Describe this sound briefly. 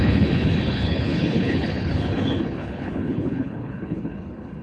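Freight cars of a BNSF manifest train rolling past on the rails, a steady wheel-on-rail rumble that fades continuously as the tail of the train goes by and draws away.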